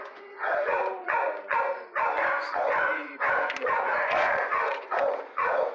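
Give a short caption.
Dogs in shelter kennels barking and howling, with many barks overlapping.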